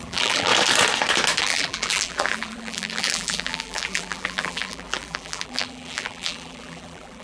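Cake flour being poured into a glass bowl. It starts with a loud rustling, crinkling burst, then comes a run of sharp ticks and taps that grow sparser.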